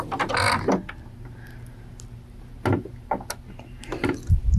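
Domestic sewing machine stitching slowly: a few sharp mechanical clicks a little past halfway, then a low thump near the end.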